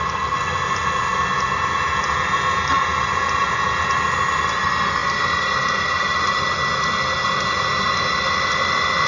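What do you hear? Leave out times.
Webasto Thermo Top C coolant heater running through its cold start.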